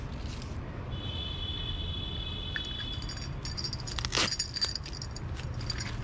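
Steel nunchaku in its packaging being handled: scattered clicks and light metallic clinks, the loudest a pair about four seconds in, over a steady low rumble.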